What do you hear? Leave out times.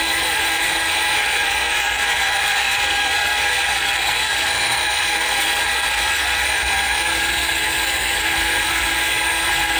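Small craft heat gun running steadily, a high fan whine over a rush of blown air, as it dries wet acrylic paint.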